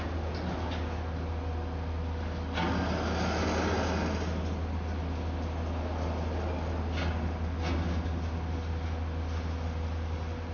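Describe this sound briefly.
Truck-mounted mobile crane's diesel engine running steadily under load with a low drone.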